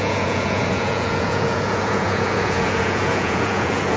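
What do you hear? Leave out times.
Diesel engine of an XCMG rotary drilling rig running steadily, a constant low hum with no change in speed.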